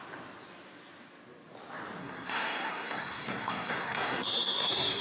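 A table tennis serve and rally: the ball clicks sharply off the bats and the table several times in quick succession in the second half, with a high ringing ping near the end.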